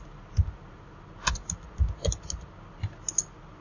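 Computer keyboard typing: about a dozen short keystrokes in small irregular groups with pauses between them.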